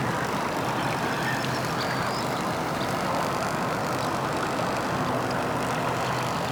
dvorjane, drava river - river flow, power line, birds
25 February 2014, 16:49